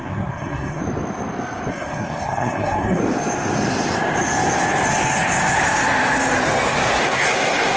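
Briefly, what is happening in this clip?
IRE200 push-pull train with a Siemens Vectron class 193 electric locomotive passing at speed.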